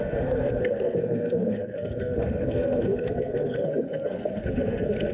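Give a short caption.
Underwater noise picked up by a camera in its waterproof housing during a scuba dive: a steady, muffled rush with a fine crackle, the bubbling of divers' exhaled air from their regulators mixed in.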